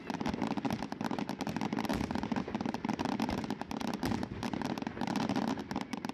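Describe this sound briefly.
Fireworks display: a dense, rapid barrage of cracks and bangs from many aerial shells bursting at once.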